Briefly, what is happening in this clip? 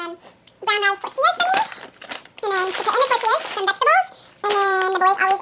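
A woman talking rapidly in unusually high-pitched, unintelligible speech, the sound of narration fast-forwarded to about double speed.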